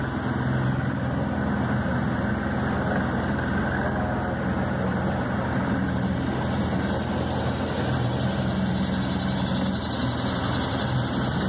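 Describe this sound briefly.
A boat's outboard motor running steadily at low speed.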